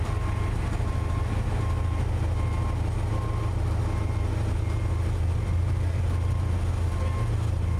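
A steady, loud low engine rumble, with a short high beep repeating on and off over it.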